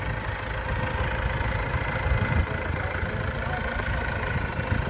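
Fishing boat's engine running steadily at slow trolling speed, a constant low rumble with a steady hum above it.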